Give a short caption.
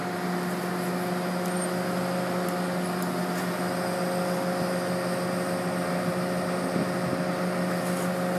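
Fire engine running at a constant speed, a steady hum with a few fixed higher tones over it. This is typical of a turntable ladder truck's engine driving its hydraulics while the ladder is raised.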